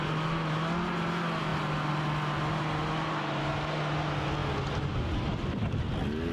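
Off-road 4x4 engine running hard at steady revs, then revving up and down near the end.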